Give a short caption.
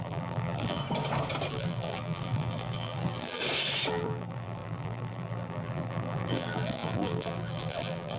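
Heavy diesel engines of a truck rig hauling a Komatsu D475A bulldozer on a lowboy trailer, running with a steady low hum.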